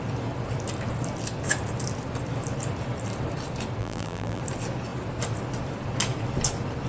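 Close-miked chewing of chow mein noodles: soft wet mouth clicks and smacks, about one or two a second, over a low steady hum.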